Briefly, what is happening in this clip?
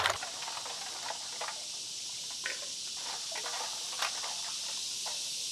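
Water rushing and splashing as freshwater mussels are rinsed in a clay pot, loudest in two stretches, with a steady hiss in between.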